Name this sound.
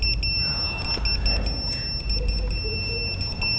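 voltage tester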